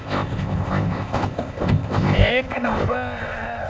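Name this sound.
vehicle engine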